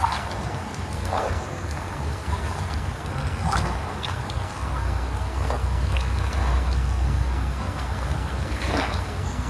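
Lake water lapping and trickling gently, over a steady low rumble.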